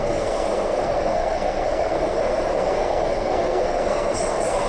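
Taipei Metro C371 train running through a tunnel, heard from inside the passenger car: a loud, steady noise of wheels and running gear that stays even throughout.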